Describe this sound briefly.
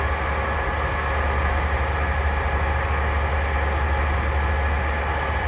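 Passenger train running, heard from inside the carriage: a steady heavy rumble with a constant whine.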